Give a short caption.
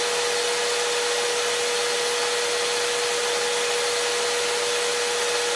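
Steady mechanical hum of a running shop machine or fan.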